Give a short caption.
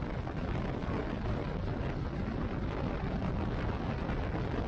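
Steady riding noise from a Hero Xpulse 200 motorcycle cruising at road speed: wind rushing over the microphone mixed with the drone of its single-cylinder engine and the tyres on the road.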